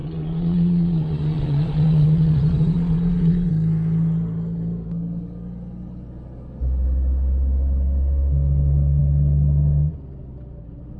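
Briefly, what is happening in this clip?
Simca 8's 1200 cc four-cylinder engine running as the car drives, a steady hum with brief rises in pitch as it accelerates. The sound comes in several stretches that cut in and out suddenly.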